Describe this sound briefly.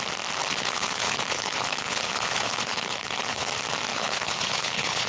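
Heavy rain pouring steadily, with a dense, close patter of drops striking an umbrella overhead.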